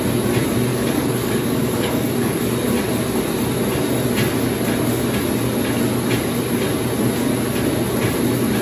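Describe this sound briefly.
Late-1970s Maytag A806 top-load washer running steadily, its motor humming as it agitates a large load of sheets.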